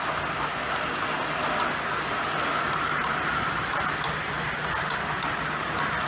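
H0-scale model freight train of hopper wagons rolling along the track: faint, irregular clicking of the wheels over rail joints, over a steady low hum.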